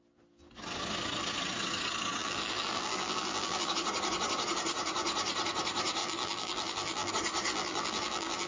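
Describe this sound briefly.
A hand file rasping across the edge bevel of a steel round-knife blade.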